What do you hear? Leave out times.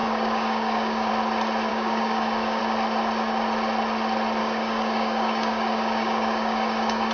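Hot-air popcorn popper roasting coffee beans: a steady fan-and-heater whir with a constant motor hum. A few faint, sharp clicks are scattered through it, the beans popping in first crack.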